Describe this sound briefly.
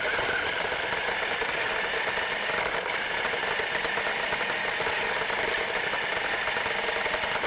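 Homemade RC car's drive motor and gears whining as it drives on asphalt.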